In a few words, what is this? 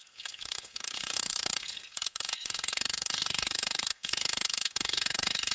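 ratchet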